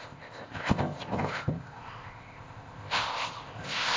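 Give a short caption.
Rustling and crinkling of a foil-faced heat-insulation sheet being handled.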